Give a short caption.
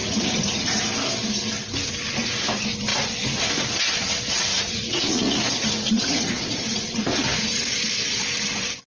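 Kitchen tap running steadily onto parsley in a plastic bowl in the sink. After a brief break, the sound turns quieter and uneven, with water splashing and several sharp knocks as wet parsley is rinsed and handled in a stainless-steel colander.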